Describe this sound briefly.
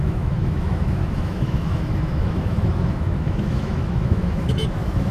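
Steady low engine and road rumble of a Toyota HiAce Premio van, heard from inside the cabin while it drives in traffic.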